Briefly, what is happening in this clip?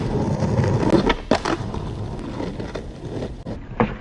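Skateboard wheels rolling on a concrete street, broken by about five sharp clacks of the board hitting the ground as tricks are done.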